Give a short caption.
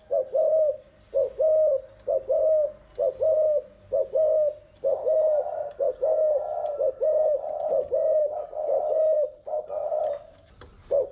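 Spotted dove cooing.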